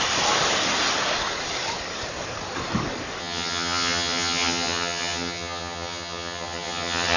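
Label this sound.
ocean waves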